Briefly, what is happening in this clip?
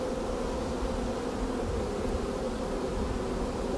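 Many honey bees buzzing around an opened hive.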